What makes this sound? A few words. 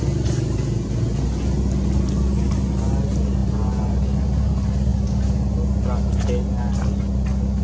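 engine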